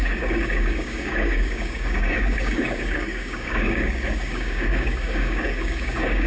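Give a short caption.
A motorboat under way: a steady low engine hum, with propeller wash churning and splashing at the stern and wind buffeting the microphone.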